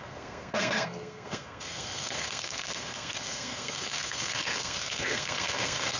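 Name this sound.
frying meat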